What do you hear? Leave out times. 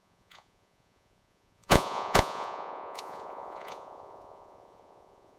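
Three 9mm pistol shots from a Beretta 92FS.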